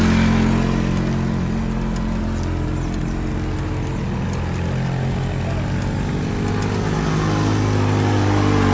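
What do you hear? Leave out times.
A motor vehicle's engine running steadily at low revs.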